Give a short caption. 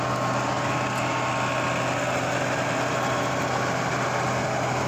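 Massey Ferguson 375 tractor's diesel engine running steadily under load while it drives a PTO-powered wheat straw chopper, whose spinning rotor and belts add a continuous mechanical whirr.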